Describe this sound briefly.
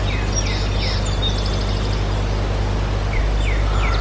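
Countryside ambience: a steady low hum.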